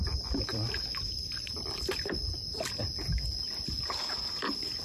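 Gill net being hauled in by hand over the side of a small boat: scattered light knocks, drips and splashes of wet net, fish and water against the hull, over a steady high insect whine.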